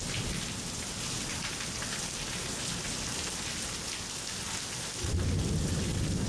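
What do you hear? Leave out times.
Steady rain falling, with thunder rumbling.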